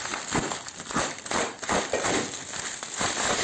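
Bubble wrap crinkling and crackling as a hand works it, a rapid run of irregular small clicks and crackles over a steady high hiss.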